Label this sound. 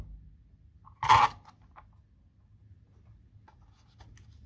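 foil lid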